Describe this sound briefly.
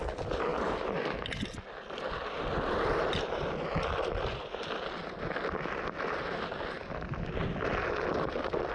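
Onewheel Pint electric board being ridden over a rough trail: the hub motor's whine rises and falls with speed over the continuous rolling crunch and rumble of the single tyre on the ground, with scattered sharp knocks from bumps.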